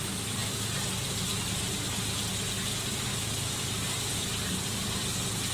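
Small garden waterfall splashing steadily into a koi pond, with a steady low hum underneath.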